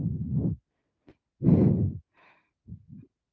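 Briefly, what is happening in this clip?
A woman breathing hard through a held plank.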